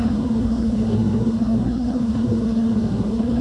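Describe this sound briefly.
A running kitchen appliance's steady electrical hum.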